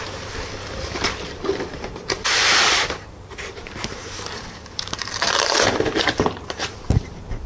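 Packaging being handled as a metal frame part is pulled from its foam-packed box: scraping and crinkling rustle, with a long scrape about two and a half seconds in and a louder burst of rustling and knocks around five and a half seconds in.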